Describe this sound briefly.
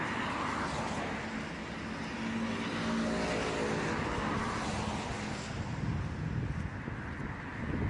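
Road traffic on a wet, snowy street: cars driving past close by, their engines running and their tyres loud on the wet road surface.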